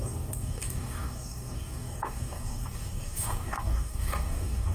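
Small metallic clicks and taps as a pneumatic foot brake valve is reassembled by hand, its spring-loaded piston pushed into the aluminium housing, with one sharp click about two seconds in and a few more near the end.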